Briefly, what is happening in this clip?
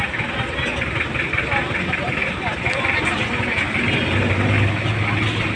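Street traffic around jeepneys: vehicle engines running and idling.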